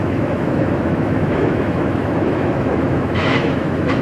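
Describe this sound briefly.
Steady low mechanical rumble at a working fire scene, with faint voices.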